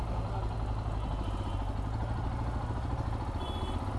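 Motorcycle engine running steadily with a low, even rumble.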